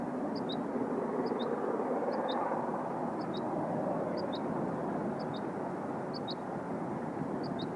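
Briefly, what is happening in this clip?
Distant LMS Princess Royal class Pacific 6201 Princess Elizabeth working its train at speed.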